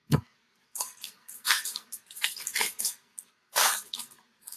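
Baseball trading cards being flipped through by hand: irregular crisp papery slides and flicks as cards are pushed off the stack one after another, with a short thump near the start.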